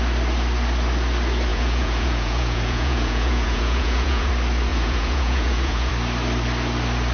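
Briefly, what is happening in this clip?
Steady low hum of an aquarium's circulation pump under a constant rush of moving water in the tank.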